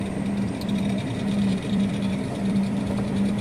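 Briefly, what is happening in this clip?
Lorry's diesel engine running steadily while cruising on the highway, a constant low drone with road noise, heard from inside the cab.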